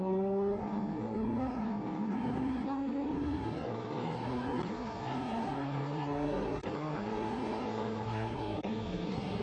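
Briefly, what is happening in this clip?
2007 Corvette's cammed LS V8 making a full-throttle pull on a chassis dyno.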